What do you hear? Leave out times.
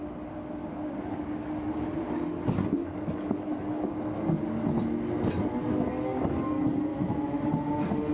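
First Capital Connect Class 319 electric multiple unit accelerating past.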